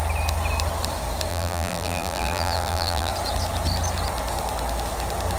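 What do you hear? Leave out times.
Outdoor background in an open field: a steady low rumble, faint short bird chirps, and soft footsteps on grass as a person walks away.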